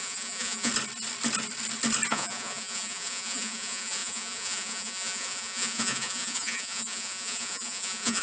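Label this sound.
marble machine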